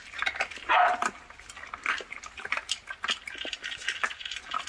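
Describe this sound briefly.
A litter of Shetland sheepdog puppies crunching dry puppy kibble: a fast, irregular patter of small crisp crunches.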